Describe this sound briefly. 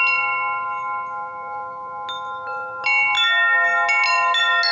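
Chimes struck at irregular intervals, each strike ringing on several fixed pitches that overlap and slowly fade.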